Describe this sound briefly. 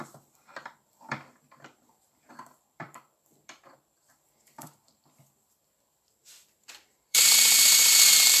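Short hand-worked scraping strokes on a rusted steel side cutter clamped in a vise, in three bursts.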